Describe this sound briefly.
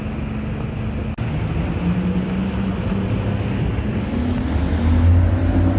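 Motorboat engine pushing an inflatable boat upriver.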